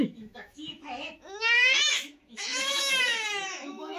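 A toddler crying: two long cries about a second and a half and two and a half seconds in, each rising then falling in pitch, with short whimpering sounds between.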